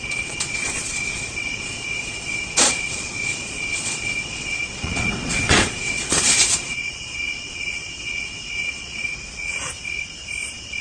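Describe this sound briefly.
A cricket chirping faintly in a steady, even rhythm.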